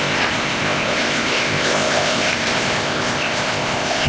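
Steady outdoor ambience from a balcony: an even rushing noise with no single event standing out.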